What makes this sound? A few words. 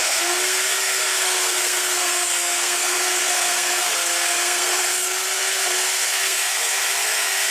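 drill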